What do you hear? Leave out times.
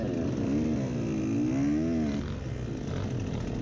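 Dirt bike engine running as it is ridden off-road.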